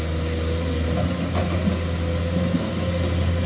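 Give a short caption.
Komatsu crawler excavator's diesel engine running steadily under load, with a thin higher whine over the drone. Scattered knocks and clatter come as rock and soil tip from its bucket into a dump truck's steel bed.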